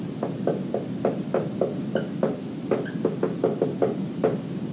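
Dry-erase marker writing on a whiteboard: a quick, irregular run of taps and scratches as each stroke and number is written, with a couple of brief squeaks of the marker tip a little past the middle.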